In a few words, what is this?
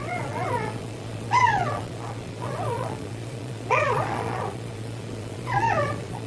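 puppy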